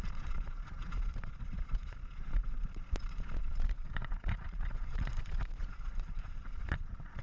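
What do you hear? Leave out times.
Wind buffeting a mountain bike's action-camera microphone at speed on a downhill run, a steady low rumble, with frequent knocks and rattles from the bike over rough dirt trail and wooden boardwalk.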